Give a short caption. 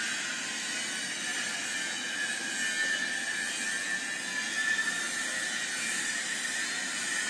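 Steady machine noise, an even hiss with a constant whine, unchanging throughout.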